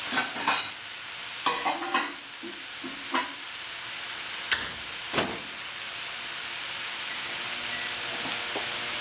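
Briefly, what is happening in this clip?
Stir-fry vegetables sizzling steadily in a hot wok.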